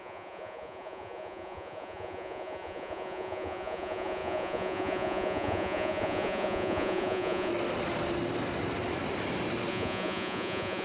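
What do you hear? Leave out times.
DB Class 152 electric locomotive hauling a container freight train past at close range.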